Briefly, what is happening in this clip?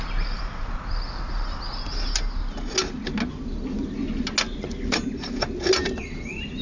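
Camping gear being moved and handled.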